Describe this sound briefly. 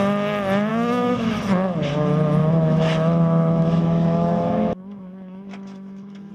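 Rally car engines revving hard as the cars drive past one after another, the engine pitch climbing and dropping back several times.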